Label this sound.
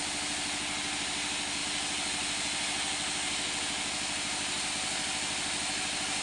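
band saw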